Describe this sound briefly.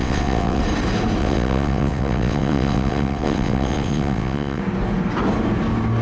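Tosaden streetcar running along its street track, heard from inside the car: a steady rumble of the wheels on the rails.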